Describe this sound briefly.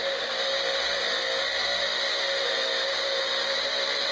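Power drill boring into cave rock, running steadily at an even pitch.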